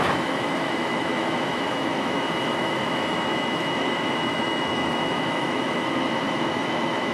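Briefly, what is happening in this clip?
Inside a Düsseldorf Stadtbahn light-rail car: a steady running hum.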